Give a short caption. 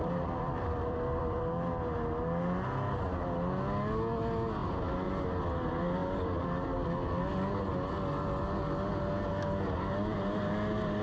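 Lynx RS 600 snowmobile engine running on the move, its pitch rising and falling repeatedly with the throttle.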